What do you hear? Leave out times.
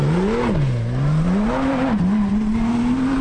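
Mini JCW Rally 3.0i's turbocharged three-litre six-cylinder petrol engine driven hard over sand.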